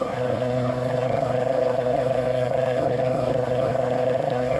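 Benchtop metal lathe running, its motor and spindle gearing giving a steady whine with a slight even flutter.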